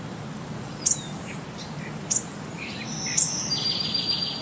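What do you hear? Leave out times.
Birds chirping: short high chirps.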